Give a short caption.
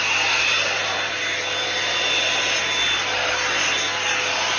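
Toni & Guy hot-air volumiser brush running.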